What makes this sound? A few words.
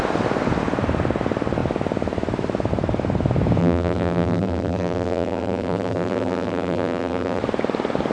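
waves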